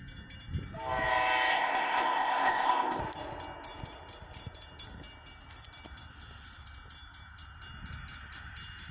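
An approaching Amtrak passenger locomotive (engine 100) sounds its multi-chime air horn in one long blast of about two seconds, a little after the start. After the horn, the rumble of the oncoming train continues more quietly.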